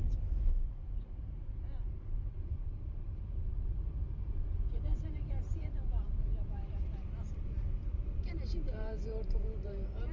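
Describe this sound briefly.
Steady low road and engine rumble inside the cabin of a Fiat Egea Cross 1.6 Multijet diesel estate while it is being driven.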